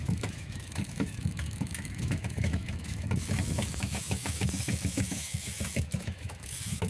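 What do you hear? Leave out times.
A boat's engine running with wind buffeting the microphone, under a busy scatter of small knocks and clicks.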